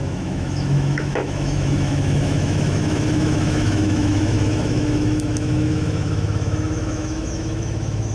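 A steady motor hum that swells toward the middle and eases off, with two short snips of scissors trimming the lure about a second in.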